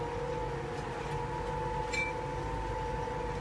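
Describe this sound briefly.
Erkunt Kudret tractor's diesel engine running steadily under load while pulling a plough, heard from the driver's seat, with a steady whine over the low engine rumble.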